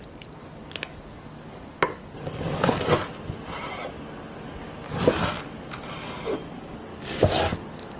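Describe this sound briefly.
A metal spoon scraping soft, ripe mango flesh away from its skin, with wet squelching and small clicks.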